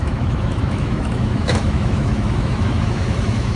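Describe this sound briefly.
Steady low background rumble of a busy station hall.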